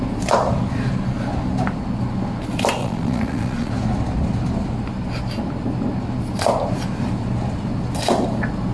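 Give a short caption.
Kitchen knife chopping long beans on a plastic cutting board.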